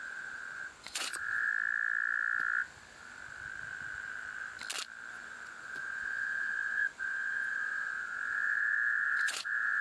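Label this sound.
frog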